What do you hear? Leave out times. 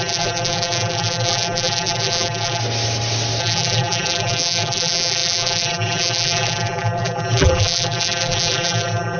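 Cloth rubbing oil into a wooden cutting board in repeated back-and-forth wiping strokes, a steady swishing hiss.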